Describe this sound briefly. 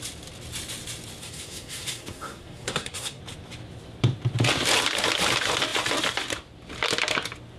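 Adobo seasoning shaken from a plastic shaker bottle onto raw chicken, a light rapid rattle.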